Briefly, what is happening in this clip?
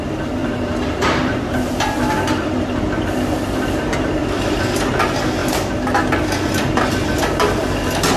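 Steady hum of workshop machinery, broken by scattered sharp metallic knocks and clanks of sheet-steel parts.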